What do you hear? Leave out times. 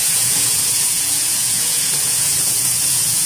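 Flour-coated fish fillets deep-frying in hot oil in a pan, sizzling steadily.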